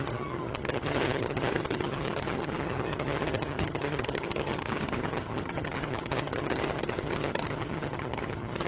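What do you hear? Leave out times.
Aerial fireworks shells bursting in a dense, continuous barrage of bangs and crackles.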